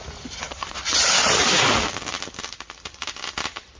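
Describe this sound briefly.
Funke Gigant salute rocket launching with a loud rushing hiss.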